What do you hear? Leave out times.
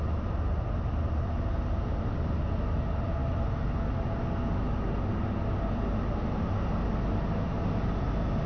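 Twenty-cylinder MTU 20V4000 V diesel prime mover of a CRRC SDA1 locomotive running steadily, heard from inside the engine room: a deep, even rumble with a faint steady whine above it.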